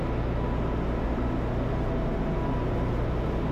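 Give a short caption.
Ship's auxiliary diesel generator engines running, a loud steady engine-room drone with a strong deep hum and a few faint steady tones above it.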